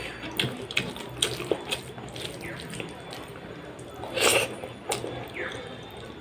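Wet squelching and clicking of rice and boiled dal being mixed by hand and eaten from the plate, with a louder wet mouthful sound about two-thirds through as a handful goes into the mouth.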